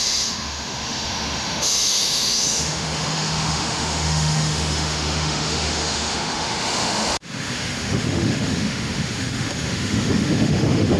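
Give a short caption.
LiAZ-5280 trolleybus pulling in at a stop amid street traffic.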